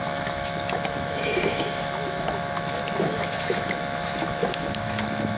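Electric trolling motor running with a steady hum, with faint scattered clicks and taps in the boat.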